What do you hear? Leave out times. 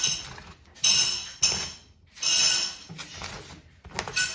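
Metal spatulas scraping and tapping on a frozen stainless steel ice cream roll plate as an ice cream sheet is spread.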